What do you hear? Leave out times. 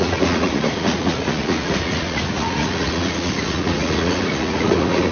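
Freight train rolling past close by, its steel wheels clattering over the rails in a steady, loud run of clicks.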